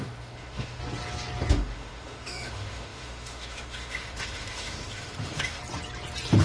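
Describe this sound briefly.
Metal spatula clinking and scraping against a wok as pork simmering in sauce is stirred, in scattered short strokes. A low sizzle from the simmering sauce runs underneath.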